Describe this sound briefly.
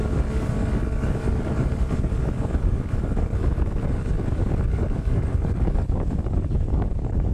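Single-cylinder scooter engine accelerating hard.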